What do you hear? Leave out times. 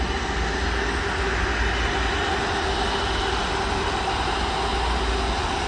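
Airbus A330-300 twin jet engines running at low taxi thrust as the airliner rolls slowly onto the runway to line up.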